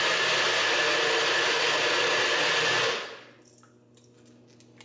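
Blender running steadily as it blends a smoothie, winding down and stopping about three seconds in; a few light clicks follow.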